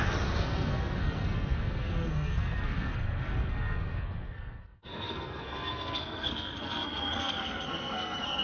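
Loud rumbling noise that cuts off abruptly about halfway through, at a scene change. It is followed by a steady engine-like drone with several thin tones slowly falling in pitch.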